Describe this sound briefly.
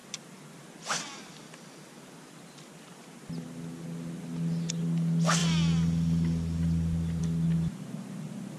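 Spinning reel being cranked with a steady whir, broken by a few quick swishes of the rod and line as the lure is cast, each a short sharp sweep.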